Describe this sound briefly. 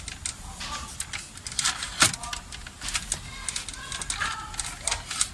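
Plastic center dashboard panel of a Mitsubishi Lancer being handled and fitted into the dash: a run of light plastic clicks and taps.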